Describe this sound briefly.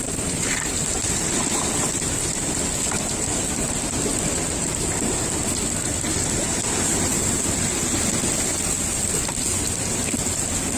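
Pangasius catfish grilling over a fire after being basted with spice paste: a steady sizzling hiss with scattered crackles and pops.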